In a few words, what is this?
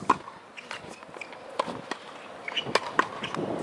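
tennis racket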